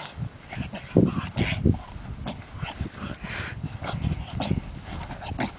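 A border terrier rolling on its back in dry, gravelly dirt: irregular scuffing and scraping against the ground, mixed with the dog's own short grunting noises, loudest at about one and one and a half seconds in.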